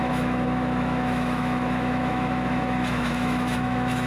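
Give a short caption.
Harbor Freight Predator wood chipper's small single-cylinder gas engine running steadily at speed.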